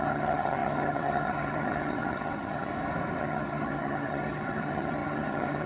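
Steady, eerie distant drone: several held tones over a low rumble, unchanging throughout, from an unidentified source.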